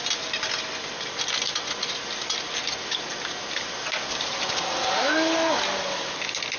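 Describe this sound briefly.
Hand tools and plastic engine covers clicking, tapping and rattling at intervals as the air cleaner housing is refitted to a Briggs & Stratton Intek engine.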